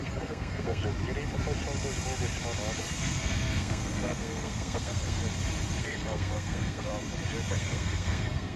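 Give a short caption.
Airbus A321neo jet engines at takeoff power as the airliner runs down the runway and climbs away: a loud roar with whining tones that fall in pitch as it passes.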